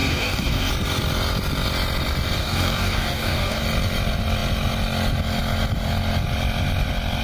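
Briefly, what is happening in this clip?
Petrol-engine backpack power sprayer running steadily while spraying.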